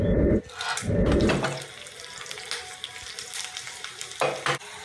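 Mustard seeds, garlic and dry red chillies frying in hot oil in a small tadka pan, a steady sizzle with scattered sharp pops and crackles as the seeds splutter, two close together near the end. Two heavy low rumbling thumps come in the first two seconds.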